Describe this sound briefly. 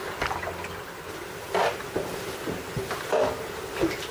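Kayak paddle blades dipping into calm water: a few short splashes and drips at uneven intervals.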